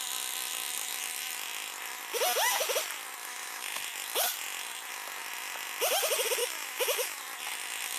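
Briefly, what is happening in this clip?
Two-stroke Husqvarna T540 XP Mark III top-handle chainsaw idling with a steady buzz.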